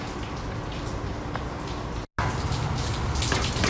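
A faint steady hiss, then after a brief cut, steady rain falling on a wet patio.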